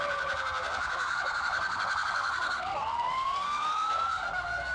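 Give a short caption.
Several police vehicle sirens sounding at once, loud throughout.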